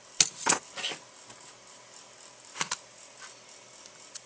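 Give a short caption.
Scattered small clicks and taps of tools being handled and calculator keys pressed over a faint steady hum.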